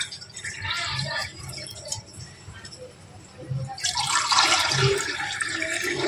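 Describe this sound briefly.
Orange sharbat poured from a jug into drinking glasses, a splashing stream of liquid filling a glass.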